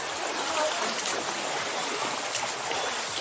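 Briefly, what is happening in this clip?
Stream water running steadily, with a few faint clicks.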